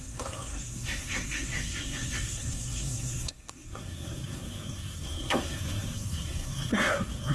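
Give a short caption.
Clicks and knocks of pliers working a fishhook out of a fish's mouth on a wooden boat deck. After a brief break, a few sharp knocks follow.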